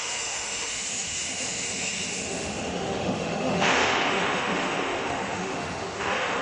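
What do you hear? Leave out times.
5-ton hydraulic decoiler running on test, its hydraulic pump and mandrel drive making a steady mechanical noise.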